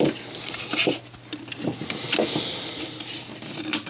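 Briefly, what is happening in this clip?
Irregular small plastic clicks, knocks and rattles of a CD player's disc loading mechanism being moved and handled by hand.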